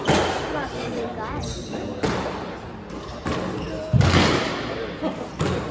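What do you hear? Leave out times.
A squash rally.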